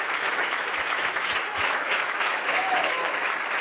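Congregation applauding steadily in a church hall.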